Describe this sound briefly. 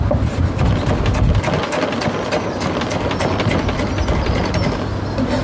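Chef's knife dicing tomatoes on a wooden cutting board.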